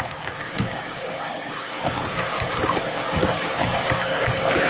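Typing on a computer keyboard, entering a username and password: scattered keystroke clicks, a few at first and more frequent from about two seconds in.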